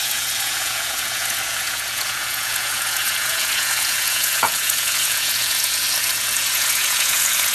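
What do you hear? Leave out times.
Garlic and tomato sauce sizzling in a hot frying pan.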